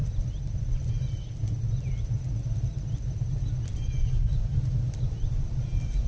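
Wood fire crackling in an open stove firebox: scattered sharp pops and snaps, about one every half second to a second, over a steady low rumble.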